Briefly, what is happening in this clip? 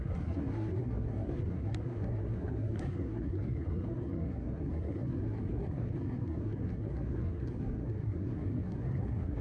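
Steady low rumble of a car driving on the road, the engine and tyre noise heard from inside the cabin.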